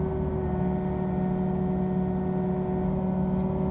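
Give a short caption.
Excavator engine and hydraulics running steadily, heard from inside the closed cab, with a steady whine over the engine.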